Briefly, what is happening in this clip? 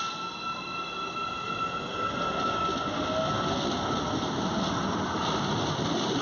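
Electric commuter train growing louder at the station.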